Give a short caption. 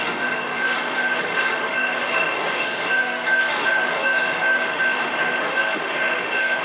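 Intermodal freight train of double-stack container well cars and trailer flatcars rolling past at close range: steady noise of the wheels on the rail with frequent short knocks and a sustained high-pitched squeal.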